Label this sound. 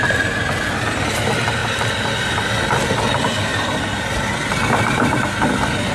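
RC car motor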